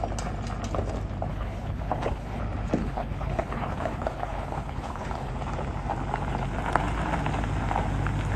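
The 6.0-litre Vortec V8 of a 2003 Chevrolet Silverado 2500HD runs with a steady low hum as the truck rolls slowly over gravel, its tyres crunching with scattered small pops from the stones. The engine sound grows a little louder near the end as the truck comes closer.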